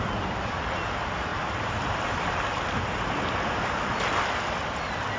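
Waves washing onto a shore in a steady hiss of surf, swelling briefly a little past four seconds in.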